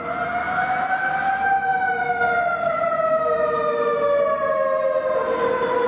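Emergency vehicle siren wailing, getting louder. Its pitch rises for about two seconds and then slowly falls.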